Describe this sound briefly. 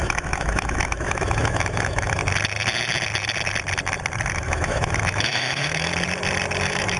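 Engine of a Kymco 250 sport quad running as it rides a dirt forest track, under a steady rushing noise.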